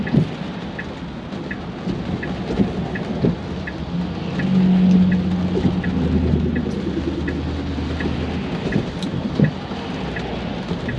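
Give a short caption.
Rain drumming on a Tesla's glass roof, heard from inside the cabin.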